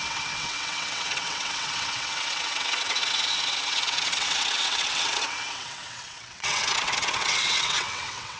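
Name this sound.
chainsaw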